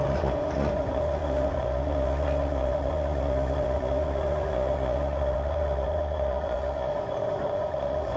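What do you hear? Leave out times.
Electric gear motors of a Huina RC excavator humming steadily as it swings and works its boom and bucket, with further motor tones starting and stopping as each movement begins and ends.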